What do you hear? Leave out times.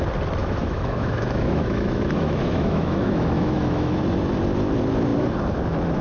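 Enduro dirt bike engine running hard under race load, its pitch rising and falling as the throttle opens and closes.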